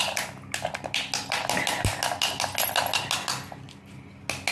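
Rapid taps of a knife on the skin of a halved pomegranate, about five a second, knocking the seeds out into a steel-lined bowl. The tapping stops for about a second near the end, then starts again.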